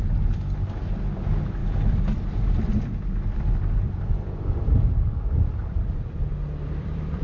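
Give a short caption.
Vehicle driving on a gravel dirt road: a steady engine drone over tyre rumble, with wind on the roof-mounted camera's microphone. There are a few short knocks along the way.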